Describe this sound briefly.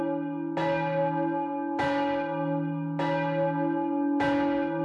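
A medium-large church bell swinging in its belfry.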